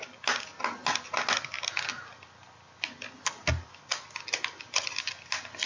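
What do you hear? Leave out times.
Fingers and nails picking and peeling at a CD case's plastic shrink-wrap and sticky security strip: light, irregular clicks and crinkles.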